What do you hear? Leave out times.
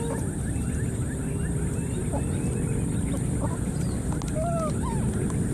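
A few short, honk-like animal calls, each rising and falling in pitch, scattered singly through the stretch, over a steady low background rumble.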